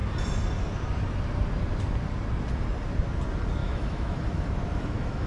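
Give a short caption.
Steady low rumble of a large shopping-mall atrium's background noise, with a few faint clicks.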